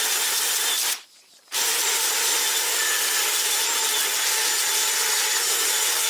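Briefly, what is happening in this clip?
Corded electric drill fitted with a sanding disc, running steadily and rasping against the boat's hull, with a high motor whine over the grinding hiss. The sound cuts out abruptly for a moment several times.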